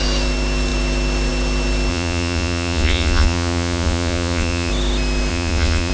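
Steady electrical mains hum with a faint high whine. A couple of faint mouse clicks come about three seconds in, and a few more near the end.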